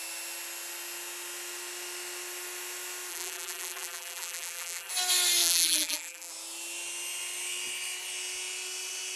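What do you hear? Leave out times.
Old Maplin rotary tool with a diamond cutting disc spinning up to a steady whine.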